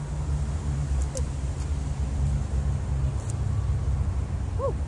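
A steady low rumble, with faint rustling and a few light clicks of hands picking through plastic litter and dry debris on the ground; two short chirps, one early and one near the end.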